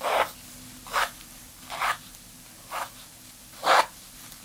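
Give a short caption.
Basting thread being pulled out of quilted fabric layers.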